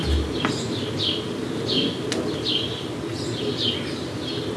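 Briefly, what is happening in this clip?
Bullock's orioles calling.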